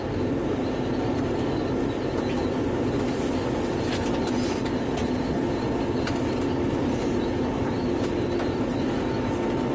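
Inside the cab of an Alstom Coradia Meridian ETR425 electric train under way: steady running noise with a constant hum, and a single sharp click about four and a half seconds in.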